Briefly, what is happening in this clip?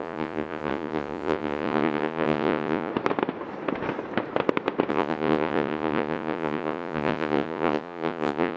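Fireworks barrage: a continuous run of overlapping bangs and crackles as many shells burst in quick succession, with no pause.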